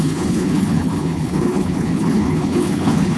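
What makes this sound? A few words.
wok burner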